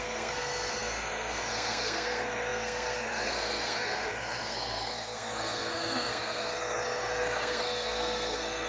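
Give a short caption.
Bissell PowerForce upright vacuum cleaner running steadily while its brush roll is pushed over grass and bare dirt, its motor giving a constant drone with a steady hum.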